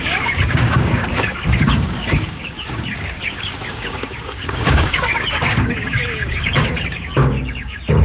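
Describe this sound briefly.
Chickens clucking, with many short, high chicks' peeps.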